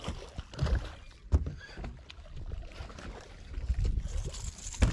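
Water and handling noise as a striped bass is fought to the side of a small aluminum boat: a run of clicks and knocks, the loudest about one and a half seconds in and again near the end, over a low rumble.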